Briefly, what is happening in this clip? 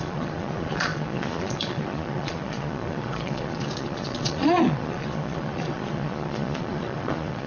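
Wet mouth clicks and smacks from sucking and gnawing meat off a grilled pork chop bone.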